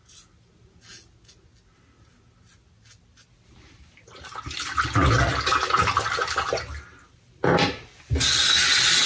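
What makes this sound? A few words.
water tap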